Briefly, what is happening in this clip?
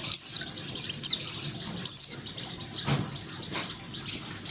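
A flock of white-eyes (pleci) twittering in a dense, unbroken stream of high chirps.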